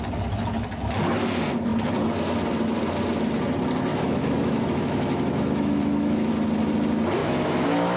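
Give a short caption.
Naturally aspirated 598 cubic-inch Ford big-block V8 of a Pro Stock Thunderbird drag car running at idle after its burnout.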